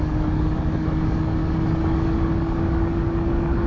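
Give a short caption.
Yamaha FZ6 S2's inline-four engine running steadily under way, with heavy wind and road rush.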